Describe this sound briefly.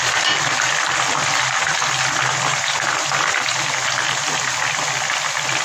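Hot oil sizzling and crackling steadily as small chicken, capsicum and onion skewers shallow-fry in a pan.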